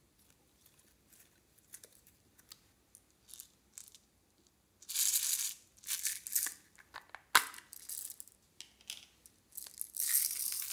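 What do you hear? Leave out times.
Handling plastic slime tubs and sticky slime.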